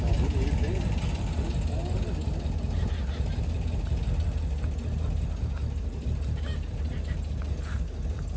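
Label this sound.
van engine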